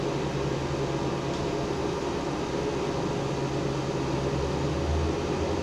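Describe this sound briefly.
Steady machine hum with a constant low drone and an even whirring hiss over it.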